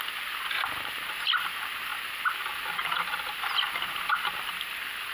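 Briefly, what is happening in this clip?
Small birds pecking and shuffling through seed on a wooden platform feeder: faint, irregular taps and scratches, coming in small flurries.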